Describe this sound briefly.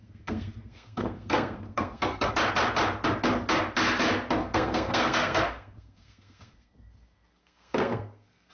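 Claw hammer striking pine 2x4 boards to drive a glued, tight-fitting inlay board down into a wooden frame.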